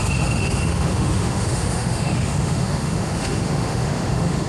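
Steady low outdoor rumble, with two faint short high peeps, one near the start and one about two seconds in.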